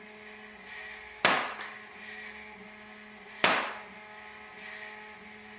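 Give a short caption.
Hammer striking a punch through a paper template into a plywood top, marking screw-hole positions.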